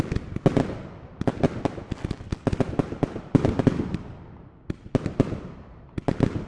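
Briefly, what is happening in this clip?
A consumer fireworks cake firing.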